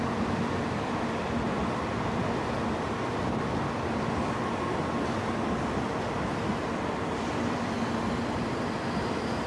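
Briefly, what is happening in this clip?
Steady rushing noise and a low hum from a Shinkansen train standing at the platform with its equipment running.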